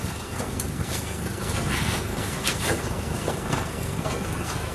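Outboard motor of a small motorboat running steadily while the boat moves along, heard from the helm under the canopy.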